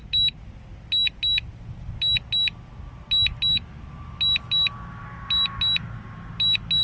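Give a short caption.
Drone remote controller beeping its Return-to-Home warning.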